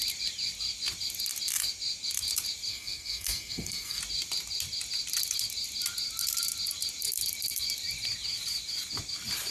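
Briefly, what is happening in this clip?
Insects chirring in a steady, fast-pulsing high drone.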